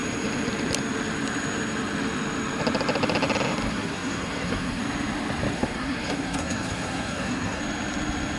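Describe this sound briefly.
Yaskawa SGMG-03A2AB AC servo motor running on a test bench.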